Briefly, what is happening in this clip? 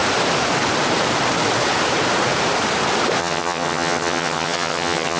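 Waterfall: water pouring down a rock face in many streams, a steady full rushing hiss.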